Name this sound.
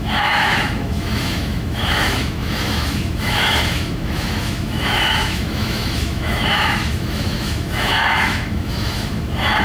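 breathing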